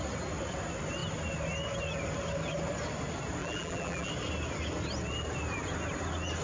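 Small birds chirping repeatedly in short, arching calls, over a steady low background hum.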